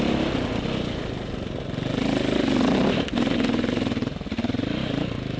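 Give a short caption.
Dirt bike engine running under load along a trail, its pitch rising and falling with the throttle.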